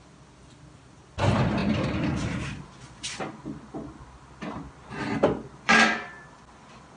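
Kitchen handling sounds at an electric oven: about a second of rustling and scraping, then light knocks and a sharp metallic clunk with a brief ring about six seconds in, as the oven door is opened.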